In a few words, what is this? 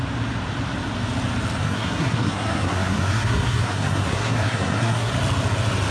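train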